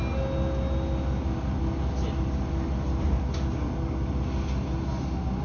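Inside a Matsuura Railway MR-600 diesel railcar under way: steady engine and running hum with a low drone and a held mid-pitched tone, and a few short clicks.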